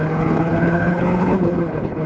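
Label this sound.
kart engine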